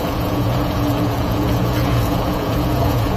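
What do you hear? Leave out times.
Steady low hum of a kitchen appliance, with faint scrapes and ticks of a plastic spatula stirring a thick tomato-cream sauce in a non-stick pan.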